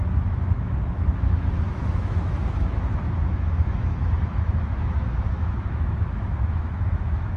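Steady wind buffeting the microphone outdoors, a low rumble with a hiss of outdoor noise above it.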